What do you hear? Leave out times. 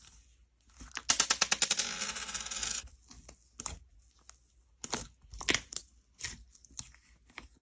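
Thick slime being pressed and squeezed by hand, giving sharp popping clicks of trapped air.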